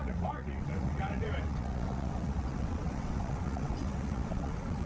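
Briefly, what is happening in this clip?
Inside the cab of a 1983 Crown tandem bus: its Cummins 855 Big Cam inline-six diesel runs under way with a steady, loud low drone.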